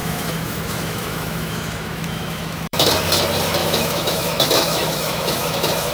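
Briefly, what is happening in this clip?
Stir-frying in a wok over a gas wok burner: a metal ladle scrapes and knocks against the wok while the food sizzles, over the steady noise of the burner and a steady low hum.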